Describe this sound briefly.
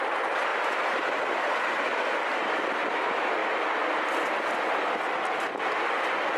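Airbus A380's four jet engines running at takeoff thrust as the airliner begins its takeoff roll away from the listener: a steady rushing roar with no breaks.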